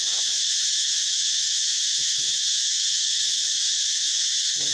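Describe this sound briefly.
Steady, unbroken insect chorus: a high, even drone that neither rises nor falls.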